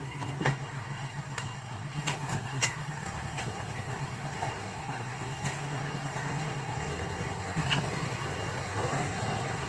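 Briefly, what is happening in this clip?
Landini farm tractor's diesel engine running as it pushes and grades soil with its front loader bucket.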